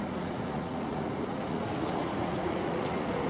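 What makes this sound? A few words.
bus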